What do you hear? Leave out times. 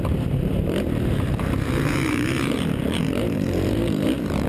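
Small 50cc two-stroke motocross bike engine revving up and down, its pitch rising and falling over and over as the rider works the throttle around the track. Heard on board from a helmet camera.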